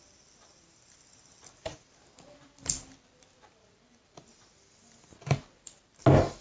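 A few sharp clicks and knocks from handling a plastic fidget spinner, the loudest just after six seconds in. A faint high whine stops about two seconds in.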